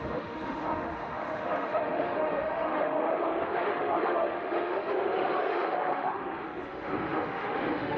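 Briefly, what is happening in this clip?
Fighter jet engine noise.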